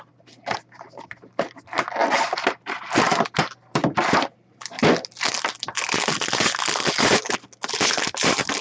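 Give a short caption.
Foil wrapper of a hockey card pack crinkling and tearing as it is pulled open by hand: a long run of crackly rustles with short breaks.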